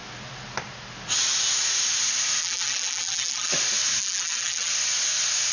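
A loud, steady hiss cuts in suddenly about a second in and runs on unchanged, strongest high up. A short click comes just before it, and a faint low knock comes about three and a half seconds in.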